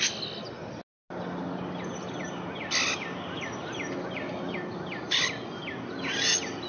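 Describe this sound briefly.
Songbirds calling.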